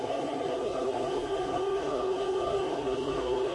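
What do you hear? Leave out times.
MBK 51 Magnum moped's two-stroke 50 cc single-cylinder engine running hard at high, steady revs.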